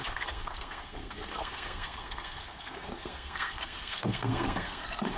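Water sloshing and lapping around a small boat being pushed along with a bamboo pole, with scattered small knocks and a couple of louder thumps near the end.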